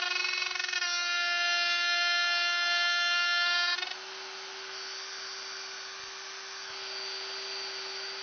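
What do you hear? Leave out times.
Hercules quarter-inch electric die grinder, mounted as a tool post grinder, whining steadily as its wheel grinds the point of a lathe dead center.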